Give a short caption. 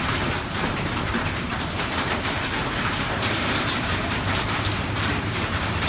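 Heavy rain pouring down steadily: a dense, loud hiss of water hitting the ground, with many fine patters throughout.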